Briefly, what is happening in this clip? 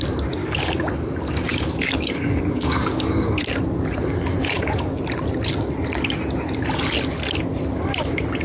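Small drips and splashes of water around an inflatable kayak being paddled: scattered light clicks over a steady low rumble.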